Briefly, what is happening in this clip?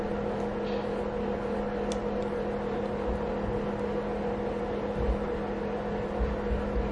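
Steady mechanical hum in the room, even in level throughout.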